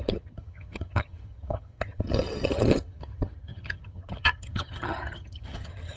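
Close-miked eating sounds of spicy noodle soup drunk straight from the bowl: wet mouth clicks and swallows, with a longer slurp a little over two seconds in, then more mouth clicks as she chews.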